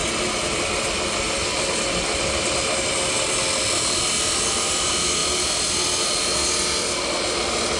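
Abrasive chop saw's cut-off wheel grinding through a steel square tube, with a steady motor whine and grinding noise.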